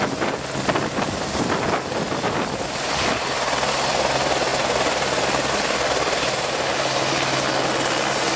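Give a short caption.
Turbine helicopter with a steady high turbine whine over heavy rotor noise, heard from outside as it hovers low and settles onto glacier ice, rotor still turning.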